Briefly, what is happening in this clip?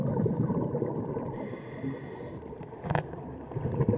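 Scuba regulator breathing heard underwater.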